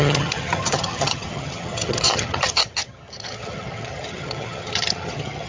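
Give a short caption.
Motorcycle engine running with a steady low hum, under sharp rattling and clicking.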